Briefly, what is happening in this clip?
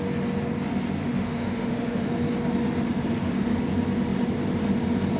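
Laser cutting machine running while cutting leather.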